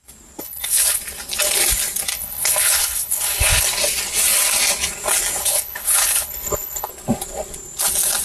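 Dry leaves and undergrowth crunching and rustling underfoot in uneven crackles, starting just under half a second in, with one heavier thump about three and a half seconds in.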